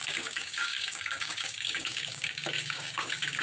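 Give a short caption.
Whole fish deep-frying in hot oil in a steel wok.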